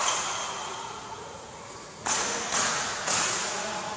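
Badminton racket striking a shuttlecock hard, four sharp hits: one at the start and three quick ones about half a second apart near the end. Each crack rings on in the echo of a large sports hall.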